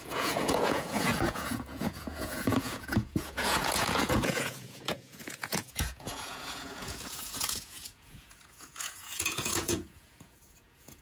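Unpacking noises: a cardboard box opened and a plastic bag rustling and tearing in irregular bursts, then a few light clicks as the bare circuit boards are laid down on the table.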